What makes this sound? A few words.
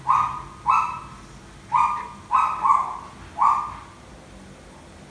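dog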